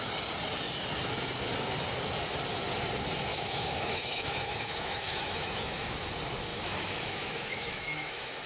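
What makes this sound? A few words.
diesel locomotive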